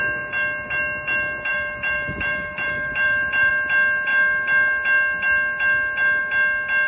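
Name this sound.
crossing bell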